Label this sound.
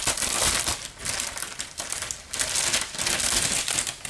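plastic bag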